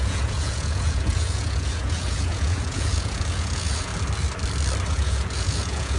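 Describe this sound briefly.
A fishing boat's engine running steadily as a low rumble, with an even hiss of water and wind over it.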